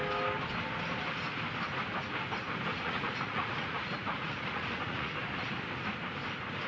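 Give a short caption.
Freight train hauled by Chinese QJ 2-10-2 steam locomotives running past: a steady rumble and hiss of the train with wagon wheels clicking over rail joints.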